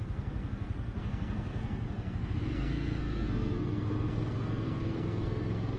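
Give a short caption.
Honda CBR300R's single-cylinder engine running as the motorcycle is ridden, its pitch stepping up and down several times.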